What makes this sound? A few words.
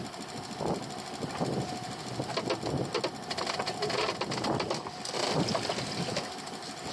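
rope hauling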